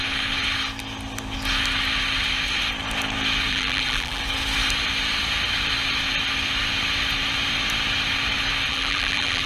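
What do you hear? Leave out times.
Yamaha Cygnus scooter cruising at steady speed: a constant engine drone under a loud rush of wind over the camera microphone and tyre hiss on the wet road.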